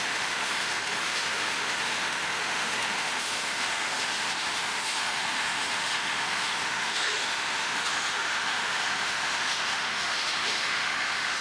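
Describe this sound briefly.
John Deere 790 compact tractor's three-cylinder diesel engine running steadily under work.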